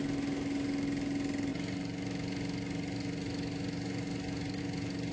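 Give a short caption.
An engine running at a steady speed.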